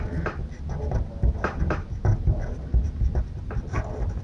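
Pen scratching on paper while writing, in short irregular strokes.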